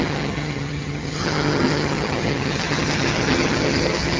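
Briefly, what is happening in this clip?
Small waves breaking and washing up a sandy beach in a steady wash.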